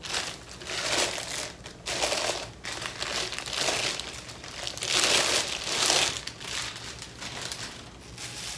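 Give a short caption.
Plastic wrapping crinkling and rustling in irregular bursts as it is handled and pulled off a stainless steel pot.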